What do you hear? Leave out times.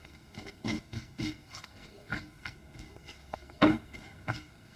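Wooden spatula stirring a thick potato and onion filling in a nonstick pan, with irregular soft scrapes and taps against the pan.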